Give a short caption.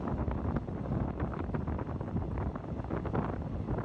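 Wind buffeting the microphone: a steady rumble with constant crackle.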